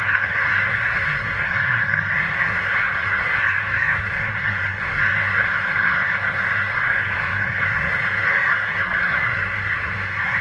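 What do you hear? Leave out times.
Dirt-track race car engine heard loud from inside the cockpit, running hard around the track, its note rising and falling as the throttle opens and lifts through the turns.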